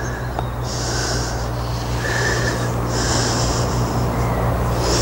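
A man breathing audibly through his nose, short hissing breaths about once a second, over a faint low steady hum.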